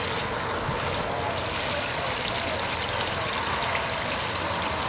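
Battered chicken-fried steaks deep-frying in hot oil in a skillet over coals, a steady sizzle. The steaks are browning and nearly done.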